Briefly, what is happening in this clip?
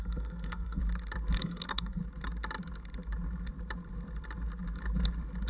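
Mountain bike rolling over a dirt and gravel track, heard through a camera mounted on the bike frame: a steady low rumble of wind and vibration, with frequent small rattles and knocks from the bike over the rough ground.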